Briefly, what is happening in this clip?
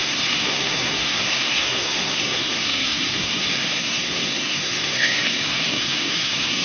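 Hot-air welding machine running steadily: a hiss from its hot-air blower over a low, steady hum while it welds edge tape onto a panel of an inflatable surfboard.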